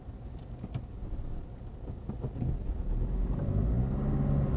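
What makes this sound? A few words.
car engine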